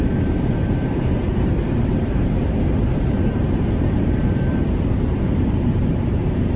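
Airbus A321 cabin noise heard from a window seat beside the engine on descent: a steady rumble of engines and rushing air. A faint high steady whine stops about four and a half seconds in.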